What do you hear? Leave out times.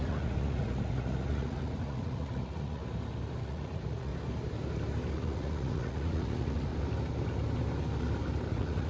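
Residential R-22 air-conditioning condensing unit running: a steady electrical hum from the compressor under the rush of air from the condenser fan.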